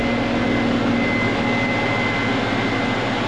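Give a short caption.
Green-YAG-pumped dye laser rig running: a steady machine whir from its cooling and power equipment.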